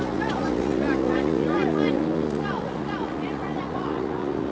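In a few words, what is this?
voices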